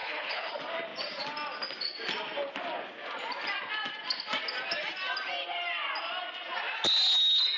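A basketball being dribbled on a hardwood gym floor, with sharp bounces amid steady crowd and player chatter. Near the end comes a loud referee's whistle blast, about half a second long, stopping play.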